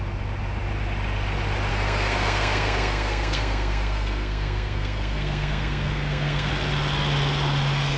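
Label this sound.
motor vehicle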